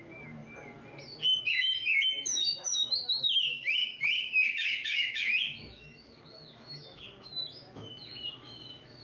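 Caged oriental magpie-robin of the black-bellied form (kacer dada hitam) singing. Soft whistled notes come first; about a second in, a loud, fast run of varied notes lasts some four seconds, and then it goes back to softer repeated whistles.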